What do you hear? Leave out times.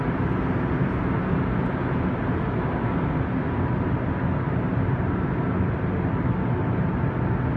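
Montreal Metro MR-73 rubber-tyred train.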